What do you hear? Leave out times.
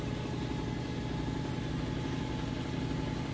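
LG Twin Wash Mini pedestal washing machine running: a steady motor hum with an even low throb and a few fixed whine tones.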